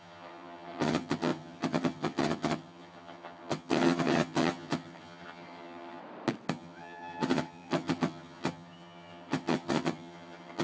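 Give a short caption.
Aerial fireworks shells bursting in a finale barrage: sharp bangs in quick groups of two to five.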